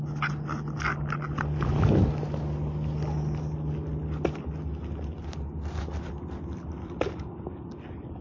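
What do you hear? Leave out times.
Plastic bag crinkling and rubbing close against the microphone.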